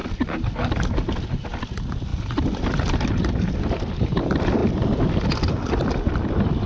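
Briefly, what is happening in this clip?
Wind rushing over the camera microphone and the rattle of a mountain bike riding fast down a rough dirt trail, with many small knocks and clatters from the tyres and bike over stones and roots.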